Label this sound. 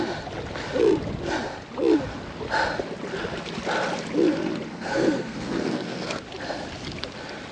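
breathing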